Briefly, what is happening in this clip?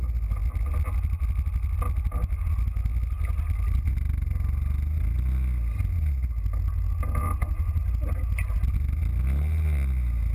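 Yamaha Kodiak ATV's single-cylinder engine running under load through deep muddy water, its revs rising and falling several times.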